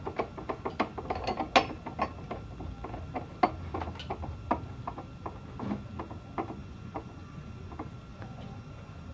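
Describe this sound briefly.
Small metallic clicks and clinks of a screwdriver and bolts against a steel TV wall-mount bracket as it is screwed onto the back of a TV, with a handful of louder knocks scattered through.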